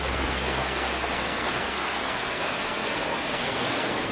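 A steady, even rushing noise, like water or wind, with a low hum beneath it that fades out about one and a half seconds in.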